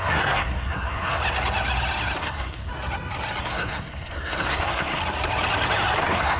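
WPL D12 RC mini truck driving over gravel: its small electric drive motor and gearbox run with a steady high-pitched whine, over the rustle and crunch of the tyres on loose stones. Two louder surges come about half a second in and again near the end.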